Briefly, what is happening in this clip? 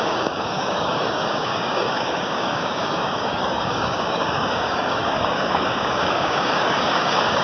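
Fast-flowing, churning river water rushing steadily past the bank, a loud even wash of water noise.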